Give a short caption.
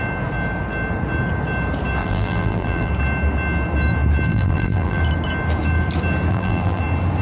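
Distant freight train approaching behind diesel locomotives: a steady low rumble.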